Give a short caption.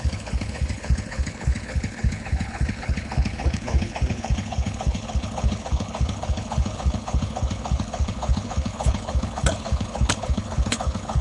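Single-cylinder diesel engine of a loaded three-wheeled công nông farm truck idling with a steady, even chugging beat.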